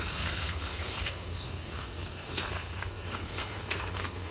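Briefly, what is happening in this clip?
A steady, high-pitched insect chorus: one unbroken buzz throughout, over a low rumble, with faint scattered clicks and rustles.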